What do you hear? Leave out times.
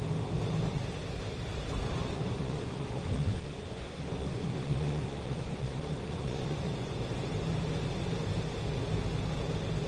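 Steady low rumble of tyres and engine heard inside a car cruising at expressway speed.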